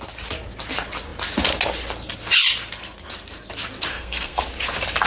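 Flip-flops slapping on wet stone tiles as someone walks up close, with one short, sharp hissing burst about two and a half seconds in. Near the end come denser knocks and rubbing as the recording phone is handled and picked up.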